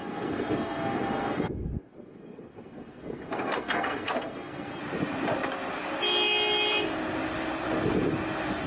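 Caterpillar 312B hydraulic excavators running as they dig, with the machine noise dropping suddenly about one and a half seconds in and a few sharp clanks about three and a half seconds in. Past the middle a vehicle horn toots once for about half a second.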